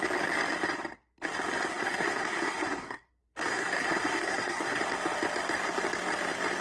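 Immersion blender's chopper attachment pulsed three times, the last run the longest, chopping still-frozen strawberries that are hard going for the blade.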